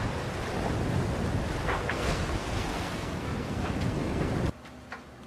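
Wind buffeting the microphone and waves rushing past the hull of a sailboat under sail, with an occasional splash. It cuts off suddenly about two-thirds of the way through, leaving a much quieter cabin background with a few faint knocks.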